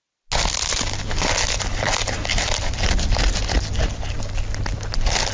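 A cat crunching and chewing a small whole fish, with rapid irregular wet crunches and tearing bites close to the microphone, starting just under half a second in.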